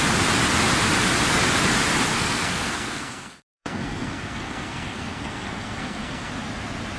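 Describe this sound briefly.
Rhine Falls: a steady, dense rush of falling and churning water, heard in several cuts.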